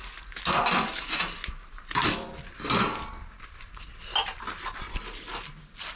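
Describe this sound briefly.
Metal pots, trays, lids and plastic dishware clattering and knocking together as they are lifted out of and set back into a plastic crate, in a string of separate clanks.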